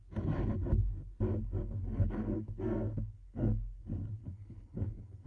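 Muffled underwater sloshing and rushing of water moving against the camera, coming in uneven surges about twice a second.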